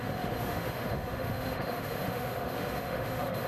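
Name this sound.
diesel locomotive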